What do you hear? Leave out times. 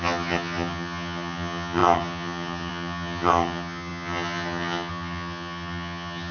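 Brindle pit bull barking.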